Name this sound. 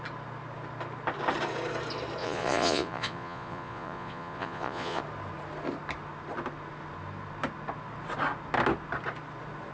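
leatherwork handling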